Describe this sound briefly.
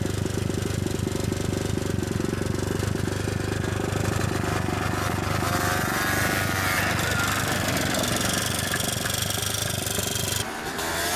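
Honda ATC200X three-wheeler's single-cylinder four-stroke engine running under way, heard close from a handlebar-mounted camera as a fast, rattly pulsing.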